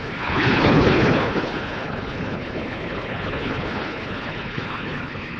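Small waves breaking at the shoreline: one wave swells and washes up about half a second in, then the surf settles back to a steady hiss.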